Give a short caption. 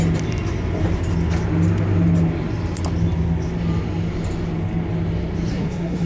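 Mercedes-Benz Citaro C2 Hybrid city bus's diesel engine idling steadily at a stop, a low even hum.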